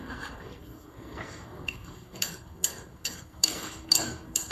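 Metal wire whisk scraping and clicking against the inside of a ceramic mixing bowl while batter is scraped out. Light, quick clicks start about halfway through, at roughly two to three a second.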